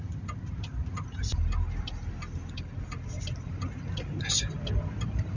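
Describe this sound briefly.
Cabin noise of a car driving on a city street: a steady low rumble of engine and tyres.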